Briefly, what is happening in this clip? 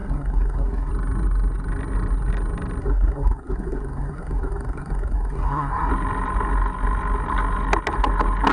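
Wind buffeting the microphone of a bike-mounted camera over the rumble of a Mongoose Argus fat bike's tyres rolling on a gravel road.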